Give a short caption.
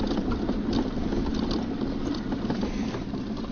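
Off-road mobility scooter riding over a bumpy field track: a steady low rumble from the drive and tyres, with frequent small knocks and rattles as it goes over the bumps.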